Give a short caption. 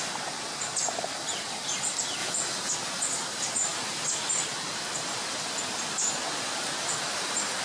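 Many small birds chirping: a steady scatter of short, high chirps over a constant outdoor hiss.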